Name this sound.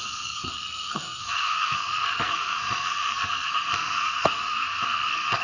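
frog and insect chorus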